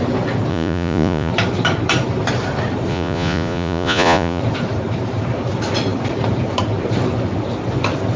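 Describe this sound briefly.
Metal kitchen utensils clinking and knocking against pots and pans.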